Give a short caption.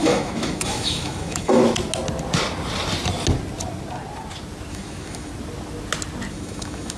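Irregular small clicks and taps of fingers and tools on the plastic and metal parts of an early iPhone being reassembled by hand, as the logic board and screen assembly are pressed into place.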